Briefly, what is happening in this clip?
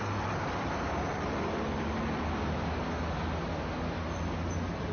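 Busy street traffic: city bus diesel engines running and cars and motorcycles passing close, a continuous engine noise.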